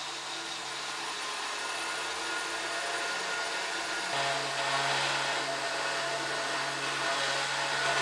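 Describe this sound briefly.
Cordless angle grinder fitted with an abrasive cone, grinding the inside of a steel pipe to smooth out burr-bit marks.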